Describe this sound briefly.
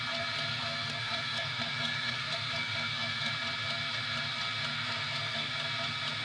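3D printer running.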